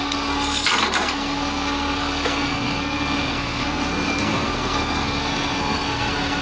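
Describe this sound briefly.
Vehicle engine idling with a steady, even hum, over the wash of street traffic, with a few short metallic clinks.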